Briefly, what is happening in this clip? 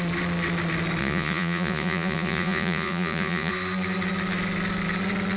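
Multirotor's electric motors and propellers droning steadily, the pitch drifting up and down a little with throttle.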